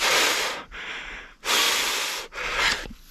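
A man breathing heavily close to the microphone: about three deep breaths in and out, alternating louder and softer.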